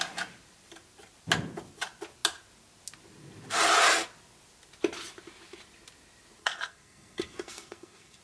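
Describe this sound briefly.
Hand tool scraping and carving a pommel blank.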